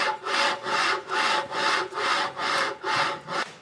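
HepcoMotion GV3 V-guide carriage pushed back and forth by hand along its V-slide rail strewn with wood chippings. Its V-groove bearing wheels make a rhythmic rubbing rasp, about two to three strokes a second, stopping near the end. The wheels are clearing the debris from the track, with slight extra resistance at snagging points.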